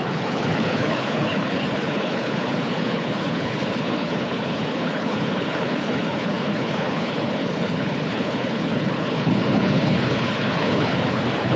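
Waves washing onto the shore: a steady rush of surf that swells a little about nine and a half seconds in.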